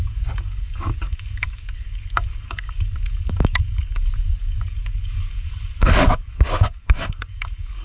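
Handling noise as a live mud crab's claws and legs are bound with a thin tying strip: scattered ticks and scrapes, with two loud rustling bursts about six seconds in. Under it run light rain ticking and a steady low wind rumble on the microphone.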